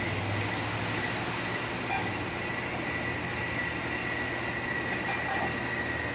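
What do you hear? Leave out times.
Steady mechanical shop noise with a constant high whine, broken by a few light metal clicks and clinks as a brake caliper bracket is fitted over a rear disc brake rotor.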